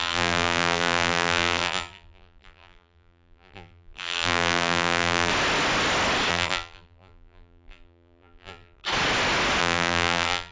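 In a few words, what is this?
impact wrench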